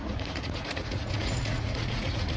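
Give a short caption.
Metal ladle stirring and dipping in a pot of soup, giving scattered small clicks and liquid sounds.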